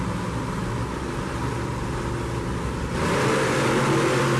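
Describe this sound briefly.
Monster truck engines running.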